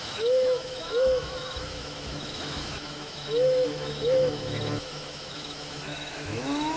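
An owl hooting in pairs of short hoots, one pair about every three seconds, over a steady chorus of night insects chirping in a fast, even pulse. About six seconds in, a low tone rises and then holds.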